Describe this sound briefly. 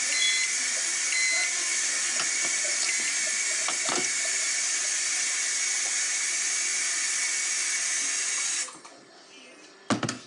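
Kitchen faucet running steadily into a stainless steel sink as a plastic cup is filled with cold water.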